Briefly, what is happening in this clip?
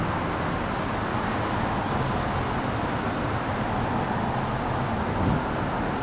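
Street traffic noise: a steady rumble and hiss of passing vehicles.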